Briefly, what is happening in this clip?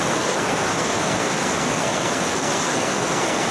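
Mountain stream rushing over rocks below a wooden footbridge.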